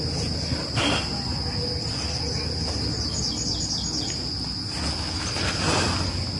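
A steady high-pitched insect drone, with a couple of brief soft rustles about half a second in and near the end.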